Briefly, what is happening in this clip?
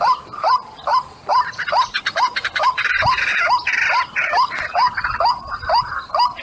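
Recorded lure call of the white-breasted waterhen (burung ruak, wak-wak) played through a phone's speaker.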